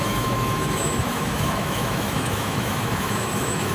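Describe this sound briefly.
Manual metal lathe running steadily while turning a titanium bone screw, a constant machine noise with a faint steady whine.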